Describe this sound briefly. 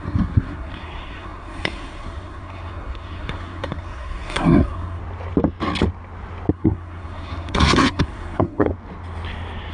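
Wooden beehive boxes and bricks being handled, lifted and set down: a string of irregular knocks, clunks and scrapes, with a steady low rumble underneath.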